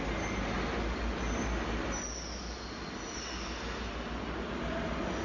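Loud, steady industrial din of factory machinery, with a few brief high-pitched squeals over it.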